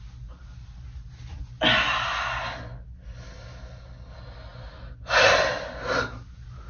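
A woman's heavy exhaled sighs of frustration: one long breath about 1.5 seconds in, then another with a short follow-up breath later.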